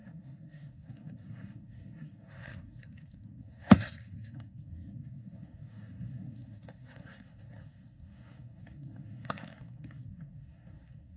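Low rustling and handling noise of a baby crawling over blankets and toys, with one sharp, loud knock about three and a half seconds in and a smaller click about nine seconds in.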